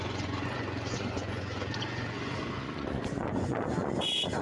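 Motorcycle engine running with a steady low hum, growing louder from about three seconds in as the bike gets moving. A short high beep, a horn toot, sounds about four seconds in.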